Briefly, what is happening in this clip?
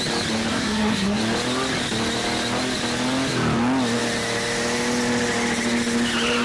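Ford Cortina spinning: the engine is held at high revs, its pitch wavering up and down, over continuous tyre screech as the rear tyres spin on tarmac.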